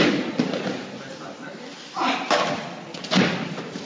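Heavy battle ropes slammed against a gym floor, giving sharp smacks at the start, about two and a half seconds in and, loudest, shortly after, each preceded by a short shout from a man's voice.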